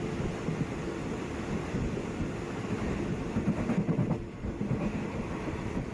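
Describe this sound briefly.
A Thai ordinary-class passenger train running along the line, heard from inside the carriage: a steady rumble of wheels on the rails with occasional knocks.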